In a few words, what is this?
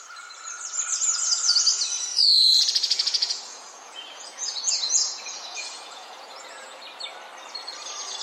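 bird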